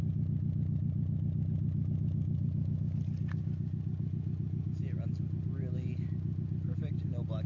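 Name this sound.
car engine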